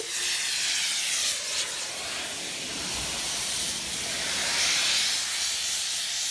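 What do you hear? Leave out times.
NSWGR 59 class steam locomotive 5917 sending out a loud, steady hiss of steam, its safety valve blowing off as it gets under way.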